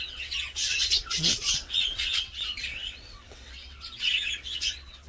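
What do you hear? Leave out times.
A mixed flock of budgies and zebra finches chirping and chattering without a break.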